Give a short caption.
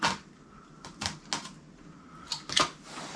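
Irregular light clicks and taps of metal parts being handled as a Bafang mid-drive motor and its mounting bolts are fitted at a fat bike's bottom bracket.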